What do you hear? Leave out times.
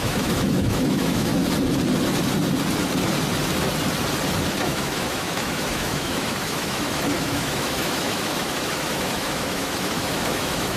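Steady rain with rolls of thunder.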